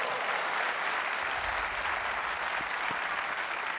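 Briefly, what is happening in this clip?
Tennis crowd applauding after a point.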